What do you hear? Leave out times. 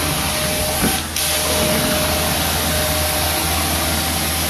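Carpet extraction vacuum pulling water from wet carpet and pad through a water claw sub-surface tool.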